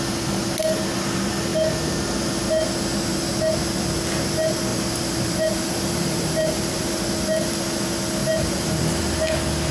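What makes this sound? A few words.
patient monitor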